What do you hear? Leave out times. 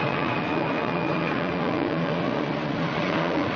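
Boeing 747 freighter's four jet engines at climb power passing overhead.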